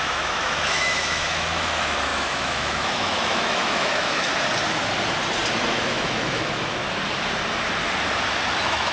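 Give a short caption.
Steady road-traffic noise with a motor vehicle's engine running, its low note stepping up and down in pitch several times.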